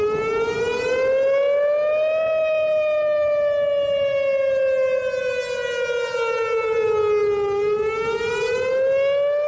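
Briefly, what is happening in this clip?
Outdoor tornado warning siren wailing.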